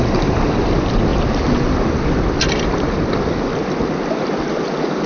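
Shallow river water rushing and rippling around legs standing in the current, with a low rumble on the microphone that drops away about four seconds in. A single sharp click about two and a half seconds in.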